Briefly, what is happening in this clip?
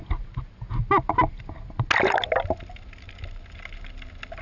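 Water gurgling and sloshing as heard by a camera held underwater, muffled, with many irregular knocks and bumps.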